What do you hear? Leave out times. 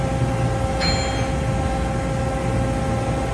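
1995 Mori Seiki ZL-35MC CNC lathe running: a steady machine hum with a low rumble and several steady whining tones.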